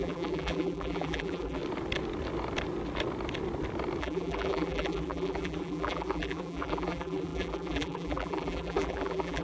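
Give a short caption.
Wind and road rumble on the microphone of a camera carried up a climb, with a steady drone and a dense rattle of vibration.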